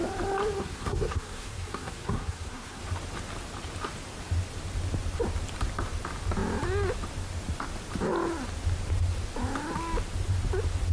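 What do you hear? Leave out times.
Six-day-old kittens mewing in short, high, wavering cries while nursing.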